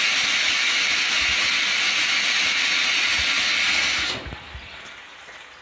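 Water hissing steadily into a 1980 Candy Primato washing machine through its fill valve, cutting off sharply about four seconds in as the fill ends and the machine goes over to static heating; a much quieter background noise carries on.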